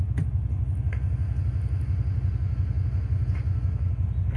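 Steady low rumble on a handheld microphone carried at a run over rough ground, with a few faint knocks of footfalls or handling.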